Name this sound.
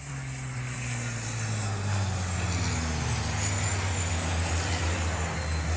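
racing truck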